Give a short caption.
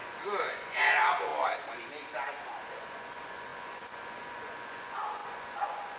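A dog yipping and whining in short bursts, mixed with a man's distant, muffled voice, over a faint steady high hum.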